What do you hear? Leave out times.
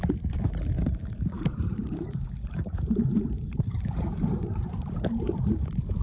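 Muffled underwater rumble of water moving around a camera held below the surface while snorkeling, with several louder bursts of crackling spread through it.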